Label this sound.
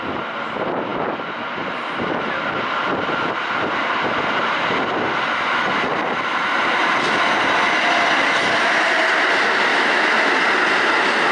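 subway train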